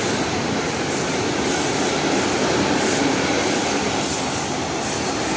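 Electric multiple unit rolling past along the platform: a steady running noise of wheels on rail that eases slightly near the end.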